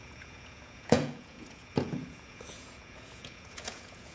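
Two sharp knocks about a second apart, then a few faint clicks, as a toddler handles toys and packages from a gift basket.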